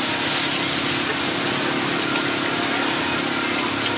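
A motor hums steadily, with an even hiss of background noise.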